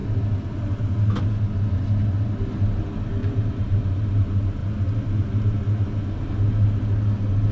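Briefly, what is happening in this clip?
Steady low drone inside an enclosed aerial ropeway cabin as it travels along the cable over the river, with a couple of faint clicks.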